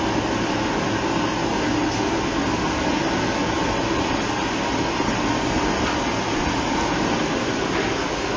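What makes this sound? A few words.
machine noise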